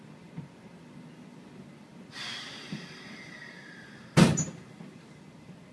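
Train's pneumatic sliding door closing: a hiss of air with a faint falling whistle, then, about two seconds later, one loud bang as the door shuts.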